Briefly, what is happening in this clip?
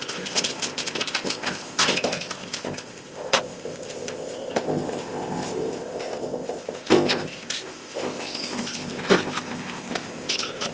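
Otis traction elevator car running with a steady hum as it arrives at the floor.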